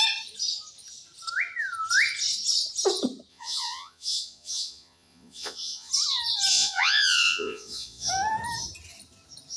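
Indian ringneck parakeet chattering with short whistled notes, and two loud rising screeches, one at the very start and one about six and a half seconds in.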